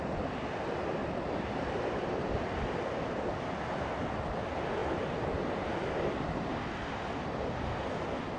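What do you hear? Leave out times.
Pacific Ocean surf washing steadily onto the beach, a continuous rushing wash, with wind gusting on the microphone in a low rumble.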